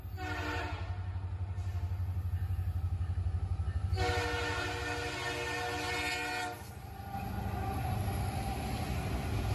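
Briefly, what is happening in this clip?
Freight train's diesel locomotive horn sounding a short blast.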